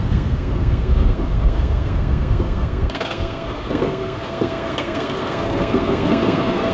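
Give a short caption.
Freight train hauled by an ST44 (M62-type) diesel locomotive rolling slowly past on the track.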